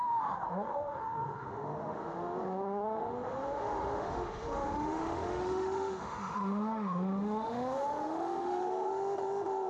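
V8-swapped BMW E36 drifting: the V8 revs up and drops back again and again as the throttle is worked, over the screech of the rear tyres spinning and sliding on concrete.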